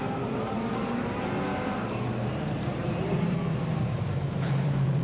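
Several dirt-track production sedan engines running at low revs, a steady drone of overlapping engine notes that grows louder about four seconds in. The field is circling under caution just before a green-flag restart.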